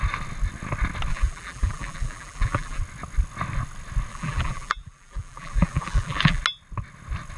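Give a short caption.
Dense, irregular low thumping and rubbing from a body-worn action camera jostled by its wearer's steps, with footsteps underneath.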